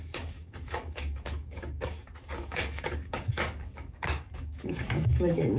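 Tarot cards being shuffled by hand, a run of short, irregular card clicks and snaps. A brief low vocal sound comes near the end.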